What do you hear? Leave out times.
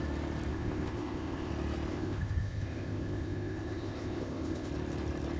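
ATV engine running under throttle as the quad is ridden over sand.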